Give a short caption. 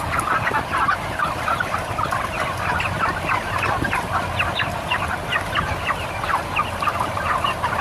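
A large flock of 35-day-old broiler chickens clucking and calling over one another without a break, over the steady hum of the house's exhaust fans.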